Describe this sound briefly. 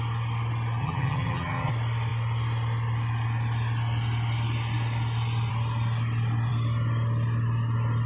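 New Holland combine harvester's diesel engine running loudly and steadily with a constant low hum as the machine moves.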